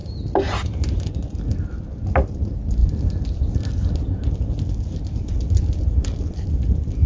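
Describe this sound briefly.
A kitchen knife cutting raw beef into chunks on a wooden cutting board, with scattered soft cutting sounds and a few sharp taps of the blade on the board, over a steady low rumble.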